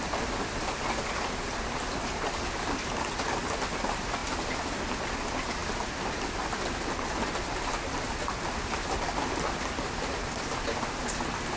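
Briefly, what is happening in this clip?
Steady rain falling, with many individual drops ticking on a surface.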